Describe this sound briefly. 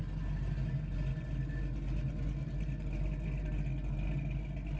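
Dodge Challenger's engine running as the car pulls away at low speed, a steady low exhaust rumble.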